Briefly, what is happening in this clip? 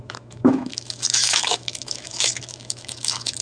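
A trading-card pack wrapper is torn open and crumpled by hand, a run of crinkling and crackling with scattered sharp clicks.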